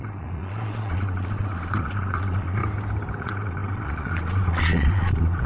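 Steady rumble of wind and rolling noise from a moving bicycle, with one louder bump about four and a half seconds in.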